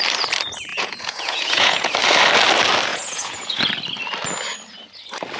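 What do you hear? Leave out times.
Wood chip mulch tipped from a wheelbarrow and spread by hand over black plastic sheeting.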